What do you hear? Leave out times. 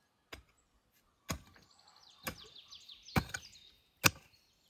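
Metal spade blade striking and cutting into stony, lumpy soil while digging a pit.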